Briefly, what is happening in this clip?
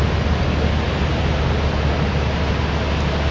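Wind rushing over the microphone of a moving bike, a steady rumble.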